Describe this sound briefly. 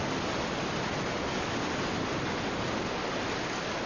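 Ocean waves breaking and washing ashore, a steady rush of surf that swells and ebbs.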